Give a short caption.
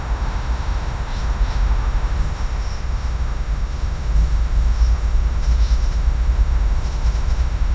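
Small woodland birds chirping and calling over a steady low rumble: many short high chirps.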